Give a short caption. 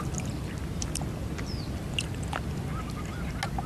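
Outdoor ambience by the water: a steady low rumble with faint bird calls and a few sharp clicks.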